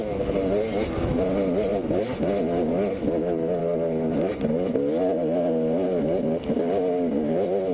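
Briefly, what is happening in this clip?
Dirt bike engine running hard under load, its pitch rising and falling again and again with the throttle, heard from a helmet-mounted camera, with a low rumble of buffeting underneath.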